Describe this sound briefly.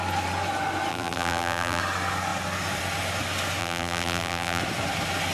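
Kubota PRO588I-G combine harvester's diesel engine running with a steady low hum.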